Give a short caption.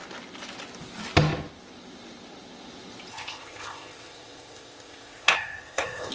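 Cooking at the stove: water poured from a glass pitcher into a pot, among clinks and knocks of pots, lids and utensils.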